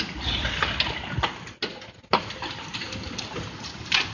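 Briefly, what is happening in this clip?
A hailstorm with heavy rain: a steady rush of rain scattered with many sharp hits of hailstones striking the house and deck.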